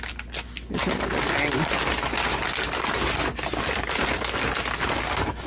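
Plastic packaging bag crinkling and rustling as it is handled and opened, with many irregular sharp crackles starting about half a second in.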